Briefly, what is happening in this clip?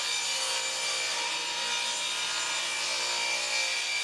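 A Ridgid R4512 10-inch table saw switches on and runs with a steady motor whine.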